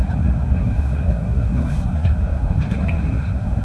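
Steady low room hum, with faint small clicks of a gummy candy being chewed.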